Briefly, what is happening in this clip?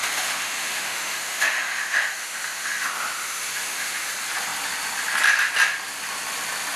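LEGO Great Ball Contraption machinery running.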